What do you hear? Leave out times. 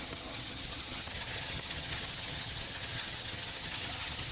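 Pork tenderloin medallions searing in a frying pan, sizzling steadily.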